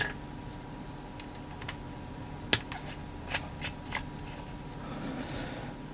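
Batteries being put into a plastic voltage tester pen and its end cap being fitted: scattered light clicks and taps, with a soft rubbing sound for about a second near the end.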